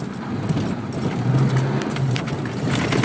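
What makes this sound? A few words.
pickup truck engine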